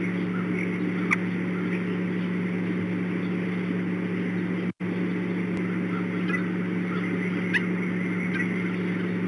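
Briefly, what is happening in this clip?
Scattered short bird calls and chirps, some in quick runs of repeated notes, over a steady low hum.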